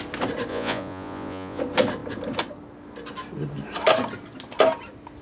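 Recoil starter of an outboard motor that has been sitting being hand-pulled, with short clattering knocks from the rope and starter, while the engine does not yet catch.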